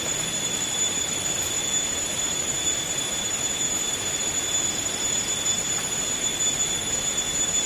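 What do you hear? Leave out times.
Insects calling in one unbroken, high-pitched drone over the steady rush of a flowing stream.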